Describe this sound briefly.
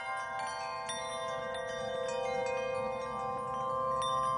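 Chimes ringing: many overlapping bell-like tones, each struck in turn and left to sound, building steadily louder.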